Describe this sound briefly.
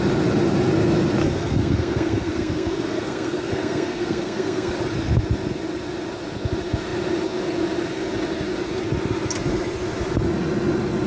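Steady hum of a Chevrolet Optra running, heard inside the cabin.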